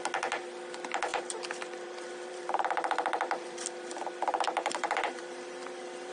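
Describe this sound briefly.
A flat metal scraper worked against a wooden post in five short bursts of rapid ticking strokes, over a steady faint hum.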